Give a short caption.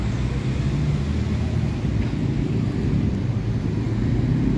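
Road traffic on a busy city street: a steady low rumble of engines and tyres.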